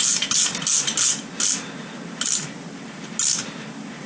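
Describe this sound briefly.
Small metal parts and tools clicking and clinking in scattered clusters as steel cylinder studs are threaded into an 80cc motorized-bicycle engine's crankcase, with a couple of duller knocks.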